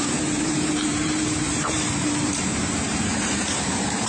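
Steady outdoor background noise with a faint low hum that fades out a little past halfway, and one small tap about two seconds in.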